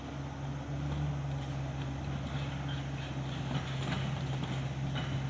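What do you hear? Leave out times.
Crawler bulldozer's diesel engine running steadily as the machine crawls down a rough dirt track with logs in tow, getting slightly louder as it comes closer.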